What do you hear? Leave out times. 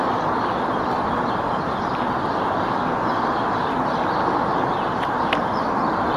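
Steady outdoor background hiss, with a few scattered sharp taps of a great spotted woodpecker pecking at a cobnut's hard shell.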